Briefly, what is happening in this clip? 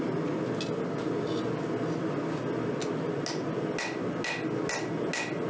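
Hand hammer forging a red-hot knife blade on a 132-pound Vevor steel anvil.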